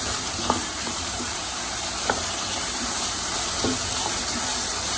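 Chopped vegetables sizzling in coconut oil in a frying pan while being stirred with a wooden spoon, with a few faint clicks of the spoon on the pan.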